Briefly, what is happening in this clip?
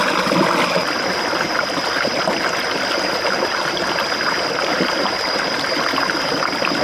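Shallow stream rushing over rocks, with hands splashing and scrubbing a plucked duck carcass in the current.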